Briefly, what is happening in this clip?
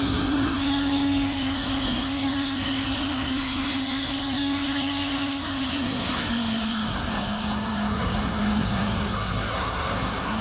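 Car engine held at high, steady revs in a burnout, with the tyres spinning and squealing.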